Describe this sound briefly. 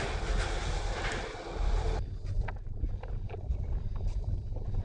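Outdoor waterfront ambience from a few short clips joined by hard cuts: wind rumbling on the microphone, water lapping and faint voices.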